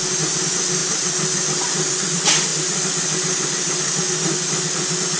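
Airbrush compressor running with a steady hum while the airbrush hisses, spraying fluorescent yellow paint onto a crankbait; a short, sharper burst of air about two seconds in.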